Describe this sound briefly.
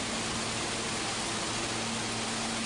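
New York City subway R train, R160 cars, moving slowly along the platform: a steady loud rumble and rail noise.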